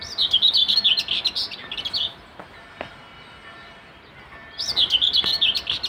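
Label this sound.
bird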